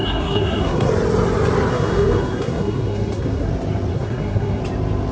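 Road traffic: a vehicle passes, its noise swelling and fading about one to three seconds in, over a steady engine hum.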